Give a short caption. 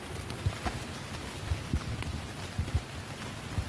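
Steady rain-like hiss, with short dull low thuds scattered through it.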